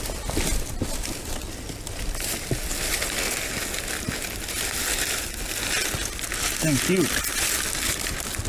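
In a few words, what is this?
reed bundle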